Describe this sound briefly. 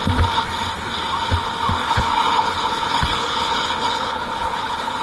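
Bicycle rolling along pavement: steady tyre and road noise, with a handful of sharp knocks from jolts over bumps.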